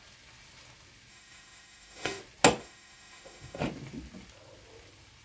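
A wooden spatula working through a nonstick frying pan of cheese-covered fries: two brief scrapes, with one sharp knock of the spatula between them.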